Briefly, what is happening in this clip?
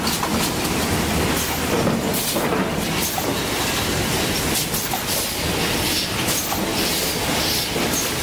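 Sawmill chain conveyors running: steel drive chains rattling over sprockets and sawn boards knocking together as they are carried across the transfer decks. It is a steady, dense clatter with frequent sharp knocks, and the mix shifts a few times.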